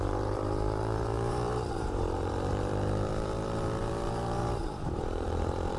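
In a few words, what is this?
motorcycle engine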